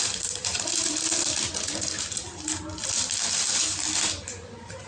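Rustling and crinkling of a gift diary's packaging as it is handled and pulled out, in irregular bursts that die down about four seconds in.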